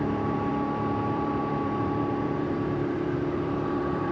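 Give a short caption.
Impact pulverizer turmeric grinding plant running steadily: an even, loud machine drone with several held whining tones.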